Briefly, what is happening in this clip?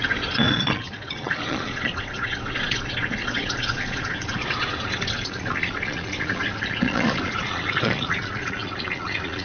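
Wet kitchen handling sounds: a knife slicing raw sea cucumber on a plastic cutting board, with water dripping over a low steady hum.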